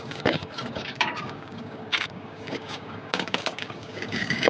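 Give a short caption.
Metal hand tools working on a car's underside during suspension repair: scattered clinks and knocks.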